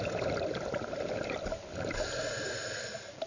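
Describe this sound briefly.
Scuba breathing through a regulator.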